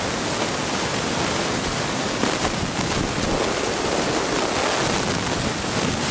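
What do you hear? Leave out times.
Steady, even hiss of outdoor ambience, with no distinct sounds standing out.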